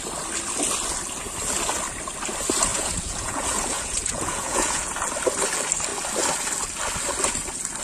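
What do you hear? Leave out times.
Shallow muddy water splashing and sloshing, irregular and continuous, as hands grope and legs wade through a flooded rice paddy, with wind buffeting the microphone.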